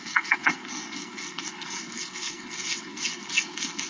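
Small flat paintbrush being stroked over a chalk-painted wooden cabinet door, a series of faint, soft scratchy strokes as glaze is worked into the panel. Three quick short ticks come within the first second and are the loudest sounds.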